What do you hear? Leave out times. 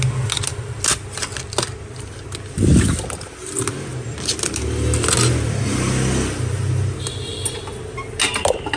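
Old Samsung mobile phone and small tools being handled on a work surface: irregular sharp clicks, clinks and scrapes of hard plastic and metal over a low steady hum.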